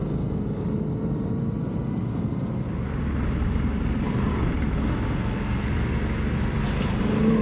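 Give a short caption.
Yamaha Ténéré 700 parallel-twin engine running under way on a trail ride.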